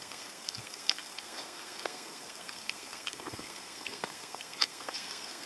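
Footsteps on loose volcanic rock: scattered, irregular crunches and clicks over a faint steady hiss, with the sharpest about half a second in and again near the end.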